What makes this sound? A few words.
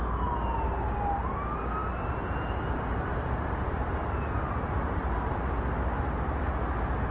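train horn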